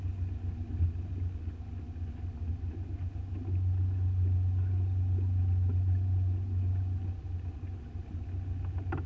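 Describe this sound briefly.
Motorboat engine running steadily while under way: a low, even rumble with faint steady whining tones above it, swelling and easing a little. It is heard from a camera mounted on the boat's own cabin roof.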